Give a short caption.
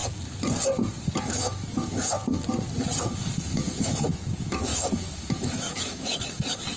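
Chopped goat liver and onions frying in oil in a kadai, sizzling steadily while a spatula stirs and scrapes them around the pan.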